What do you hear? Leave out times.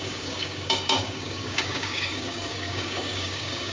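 Soaked rice being scooped with a steel ladle from a steel bowl and tipped into a pressure cooker of fried masala: wet, squelching scoops of rice.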